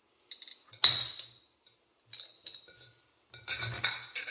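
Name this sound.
running water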